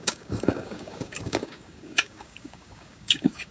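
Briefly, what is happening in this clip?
Powdery freezer-frost ice chunks being bitten and chewed: irregular crisp crunches, some in quick clusters.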